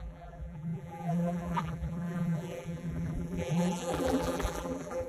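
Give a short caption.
A Toyota Supra's engine runs loud and steady as the car pulls away.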